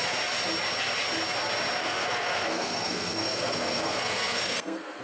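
Pet grooming blow dryer running, a steady rush of air with a constant high whine, that cuts off suddenly about five seconds in.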